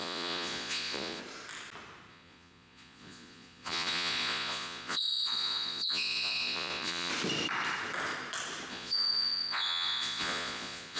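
Table tennis rally: the ball clicks off paddles and table in quick succession, with short ringing echoes. The hits stop for about two seconds early on, then the back-and-forth picks up again and runs on until near the end.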